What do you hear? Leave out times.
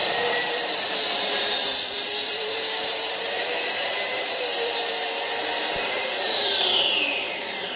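Scattered knocks and taps of a wooden panel being flipped and measured on the bench.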